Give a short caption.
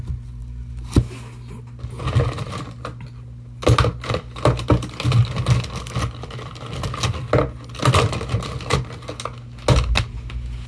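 Irregular knocks, scrapes and rustles of close handling at a painting table, as the camera is moved about over paper and a paper-plate palette. A steady low hum runs underneath.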